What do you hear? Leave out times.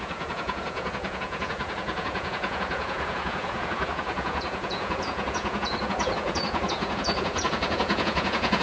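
SR Rebuilt Battle of Britain class steam locomotive No. 34059 approaching with its train.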